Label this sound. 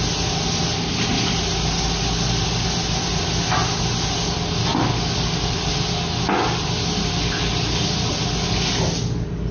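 kitchen knife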